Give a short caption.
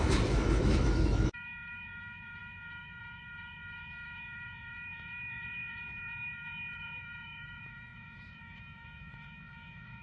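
Freight train of lumber cars and covered hoppers rolling past close by, wheels and cars rumbling and clanking.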